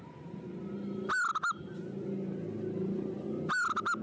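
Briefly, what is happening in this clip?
Zebra dove (perkutut) calling.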